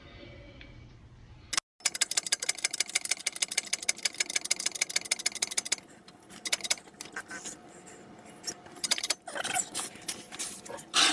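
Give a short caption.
Mechanical work on a transmission jack raising a heavy-truck transmission.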